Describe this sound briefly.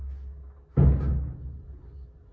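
Plastic clicks and knocks as laundry-product bottles and a top-loading washing machine are handled.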